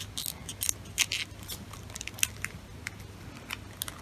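Origami paper being handled and creased by fingers as a folded flap is tucked into a pocket: faint, scattered crisp rustles and ticks, more of them in the first half.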